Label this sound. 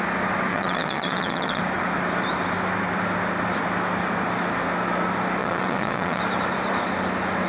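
train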